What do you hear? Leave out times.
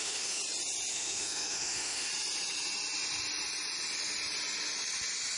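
CNC plasma cutter's torch cutting metal plate.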